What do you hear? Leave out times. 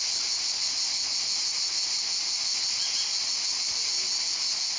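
A chorus of insects shrilling steadily, a high, fast-pulsing buzz.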